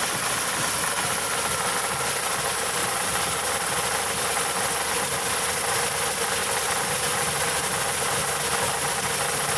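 Mercedes-Benz M111.970 2.3-litre inline-four petrol engine idling steadily, heard close up under the open bonnet.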